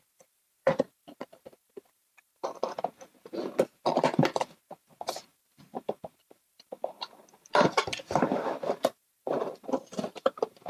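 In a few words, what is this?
forceps on cardboard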